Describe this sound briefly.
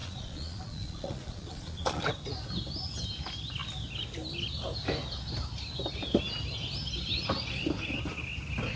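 Birds chirping and singing over a low outdoor rumble, with scattered light knocks.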